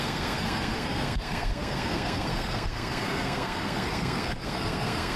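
Loud, steady rushing of a small waterfall cascade pouring over rocks right beside the microphone, with a few brief dips in level.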